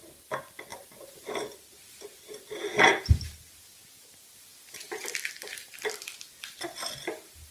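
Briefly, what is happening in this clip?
Ridged glass dish clinking, rattling and scraping on a wooden floor as a cat licks it and pushes it with its face, in irregular clusters of small clicks.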